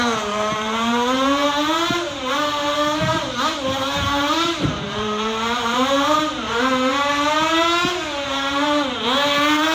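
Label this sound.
nitro RC car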